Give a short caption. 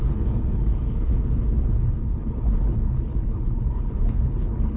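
Steady road noise inside a moving car's cabin on a toll road: a low rumble of tyres and engine, with a faint steady whine.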